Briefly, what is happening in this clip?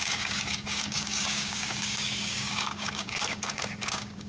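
A paper envelope being opened by hand and the folded letter pulled out, with paper tearing, rustling and crinkling.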